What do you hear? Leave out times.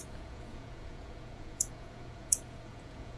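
Three sharp computer mouse clicks, the last two close together, over a faint steady low hum.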